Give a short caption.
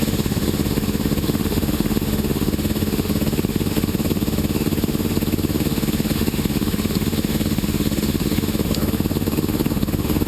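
Honda CBR954RR's inline-four engine running in stopped traffic.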